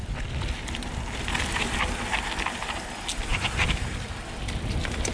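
Mountain bike rolling down a dirt singletrack: a steady low wind rumble on the microphone, with scattered clicks and rattles from the bike and its tyres on the dirt.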